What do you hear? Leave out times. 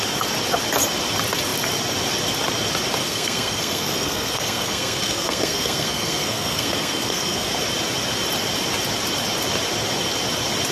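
Steady high trilling of night insects, with a few light clicks and taps of a wooden spoon against a metal mess tin and bowl as cooked rice is scooped out.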